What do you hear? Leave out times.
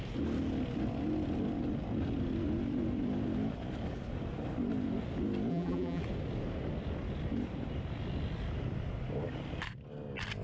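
Enduro motorcycle engine being ridden, revving up and falling back again and again.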